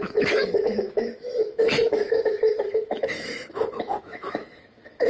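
A man laughing hard and uncontrollably, a wheezing, cough-like laugh broken into short gasps, easing off near the end before starting up again.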